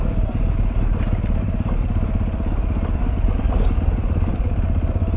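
Sinnis Terrain 125's single-cylinder engine running steadily on a steep downhill dirt track, with a few faint clicks and rattles over it.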